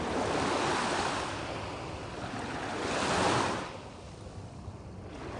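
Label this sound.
ocean waves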